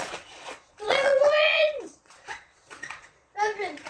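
A boy's voice calling out without words: one long held shout about a second in, and a shorter cry with a falling pitch near the end.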